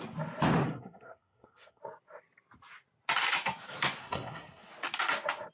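Pickup tailgate latch clicks and the tailgate drops open with a heavy thud about half a second in. From about halfway, a plywood box is dragged across the truck bed by its handle, a rough scraping with knocks that stops near the end.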